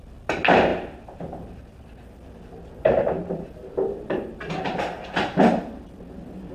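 A pool shot about half a second in: a sharp click of cue and balls, the loudest sound, sending the red ball into a pocket. It is followed by a scatter of lighter knocks and clatter.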